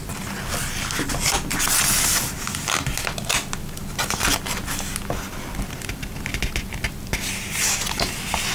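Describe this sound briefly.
Pages of a thick collaged art journal being turned and handled.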